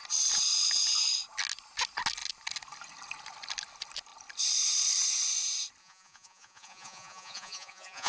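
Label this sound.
scuba regulator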